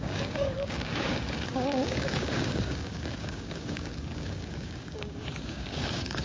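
Hens softly murmuring with a few short, wavering clucks while foraging, over faint scattered ticks and rustles. Quiet throughout.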